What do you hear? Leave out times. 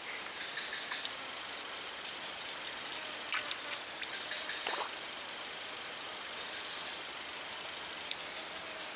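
Steady, high-pitched chorus of insects, with a few faint clicks.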